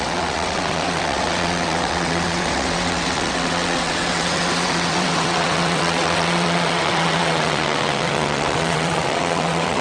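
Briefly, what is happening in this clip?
Vintage buses' engines running as the buses drive slowly past one after another.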